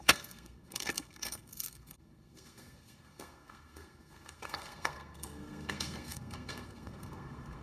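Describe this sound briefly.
Keys jangling on a keyring and a small metal post office box lock and door clicking.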